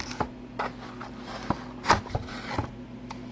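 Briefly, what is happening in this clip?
Inner cardboard box being handled and its tuck-flap lid pulled open: a scatter of light scrapes, rustles and clicks.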